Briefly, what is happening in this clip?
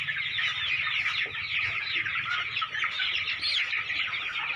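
A large flock of seven-week-old chicks cheeping and peeping all at once, a dense unbroken chorus of high calls.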